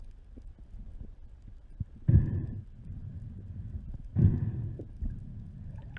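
Water rushing and swirling, heard underwater, in two surges about two seconds apart over a steady low rumble.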